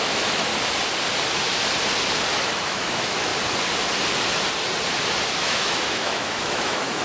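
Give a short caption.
Big ocean surf breaking and foaming in the shallows: a loud, continuous rushing hiss that swells and eases slowly as the waves come through.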